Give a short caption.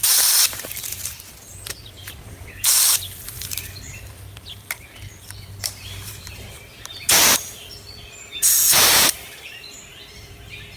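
A pistol-grip nozzle on a garden hose spraying water in about ten short bursts, each starting and stopping abruptly as the trigger is squeezed and released, with quiet gaps between them.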